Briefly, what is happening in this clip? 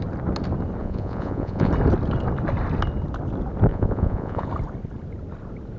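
Wind rumbling on the microphone, with water splashing and scattered sharp clicks as a hooked peacock bass thrashes at the surface beside a kayak.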